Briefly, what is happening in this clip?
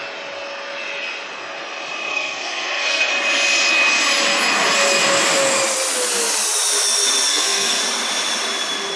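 Jet airliner passing low overhead.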